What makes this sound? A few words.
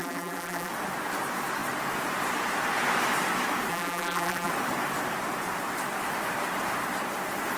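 rain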